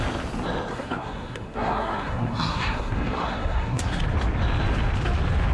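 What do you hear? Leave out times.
Wind buffeting an action camera's microphone on a mountain bike descending a dirt trail, with tyres rolling over the dirt and scattered knocks and rattles from the bike over bumps.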